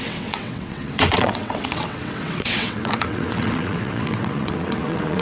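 A few light clicks and a sharper knock about a second in, from a stainless electric kettle being lifted and handled before pouring over a coffee dripper.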